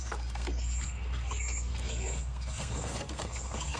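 Worn convertible soft top being handled and rolled back over its folding frame: irregular crinkling, clicks and creaks of the fabric and frame, over a steady rumble of wind on the microphone.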